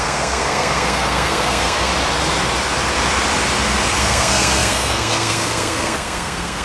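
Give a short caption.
City street traffic: a diesel coach and other vehicles driving past.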